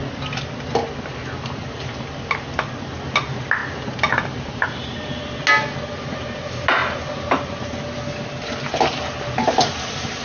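Wooden spatula stirring thick jujube-and-tamarind pickle in a metal pan, with irregular scrapes and taps against the pan, a few ringing briefly, over a low steady sizzle of the cooking mixture.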